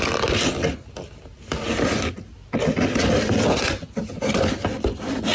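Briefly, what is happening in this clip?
Pages of a glossy paper brochure being turned and handled: faint, intermittent rustling and scraping of paper, with two brief pauses.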